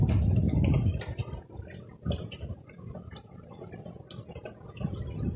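Falling rain mixed with snow: many scattered, irregular drops ticking sharply close to the microphone. A low rumble is loudest in the first second and builds again near the end.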